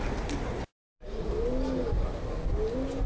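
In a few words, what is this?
pigeon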